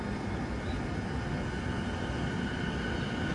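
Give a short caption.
JR Saikyo Line E233-series electric commuter train at the station: a low rumble under high, steady electric whines.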